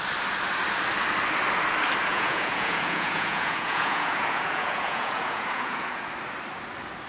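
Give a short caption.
Boeing 787 jetliner on final approach with its gear down, passing low overhead.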